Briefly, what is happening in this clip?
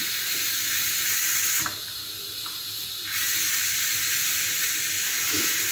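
Steam hissing out of a pressure cooker's release valve as the pressure is let off slowly by hand after cooking.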